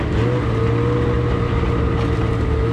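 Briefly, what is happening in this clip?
Snowmobile engine running steadily while being ridden along a trail, its pitch rising and falling slightly with the throttle.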